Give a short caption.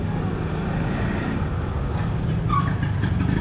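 Busy street noise.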